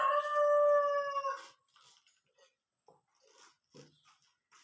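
A rooster crowing once: one long crow whose drawn-out final note is held steady and fades about one and a half seconds in.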